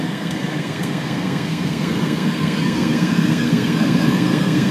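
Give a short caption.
Boeing 747-200's four turbofan engines spooling up to takeoff power, heard inside the cabin.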